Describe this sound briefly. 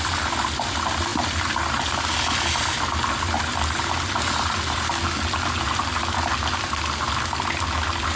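Egg omelette frying in oil in a pan: a steady sizzling crackle.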